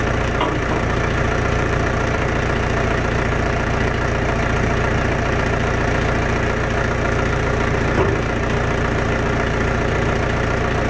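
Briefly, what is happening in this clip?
John Deere tractor engine idling steadily.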